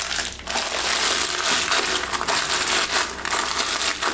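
Clear plastic bag crinkling and crunching as it is handled and pressed into a toilet's drain hole, loudening and easing off irregularly.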